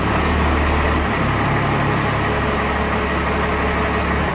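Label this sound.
truck engine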